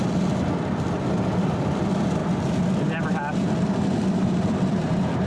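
Loud steady wind and road noise inside a car at highway speed, with a loose plastic sheet over the side window flapping in the wind.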